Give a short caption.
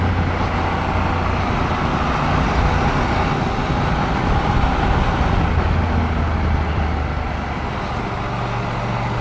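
Honda NC750X parallel-twin engine running while riding, with wind and road noise rushing past. The engine note rises and falls a few times as the throttle changes through the bends.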